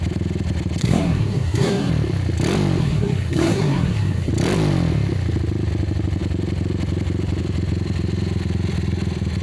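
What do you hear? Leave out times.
Single-cylinder four-stroke motorcycle engine fitted with a semi-touring, daily-use camshaft, running through an aftermarket slip-on muffler.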